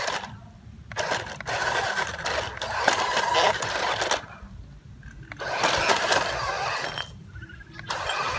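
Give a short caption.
Small electric RC rock crawler's motor and gearbox whirring in stop-start bursts as the throttle is worked, towing a glass bottle over dirt and dry leaves.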